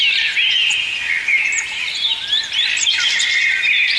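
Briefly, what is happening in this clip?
A chorus of small songbirds chirping and twittering densely and without pause, many short quick notes overlapping.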